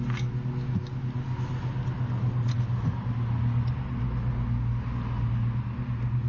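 Steady low machine hum that holds one pitch, with a few light clicks about a half and two and a half seconds in.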